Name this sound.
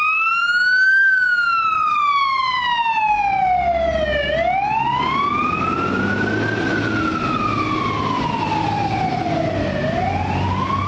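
siren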